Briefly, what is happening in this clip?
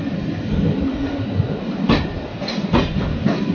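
Heritage railway passenger coaches rolling slowly past close by.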